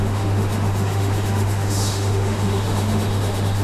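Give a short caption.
Chalk rubbing and scratching on a blackboard as a tree is shaded in with green chalk, with a few short taps, over a steady low hum.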